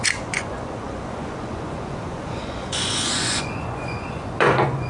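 A cast-iron hand pump part being handled at a bench vise: two light metal clicks, a short scraping hiss about two and a half seconds in, then a heavier metal clunk with a brief ring near the end.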